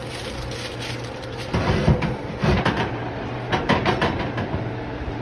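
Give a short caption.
Kitchen clatter.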